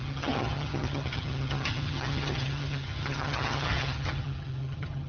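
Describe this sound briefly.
Mini excavator engine running steadily while the tree it is pushing over cracks and splinters.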